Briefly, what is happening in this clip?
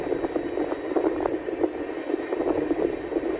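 Indian Railways passenger train running at speed, heard from the side of a moving coach: a steady rumble of wheels on rail with frequent rapid clicks and rattles.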